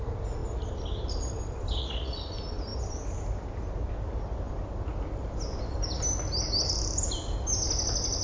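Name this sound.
birds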